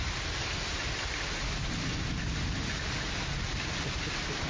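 Heavy thunderstorm downpour: rain falling steadily and hard, with a continuous low rumble beneath it.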